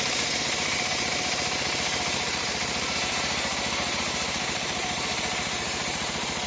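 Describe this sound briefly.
Homemade bandsaw mill running steadily, its blade sawing lengthwise through a teak beam as it is fed along the table.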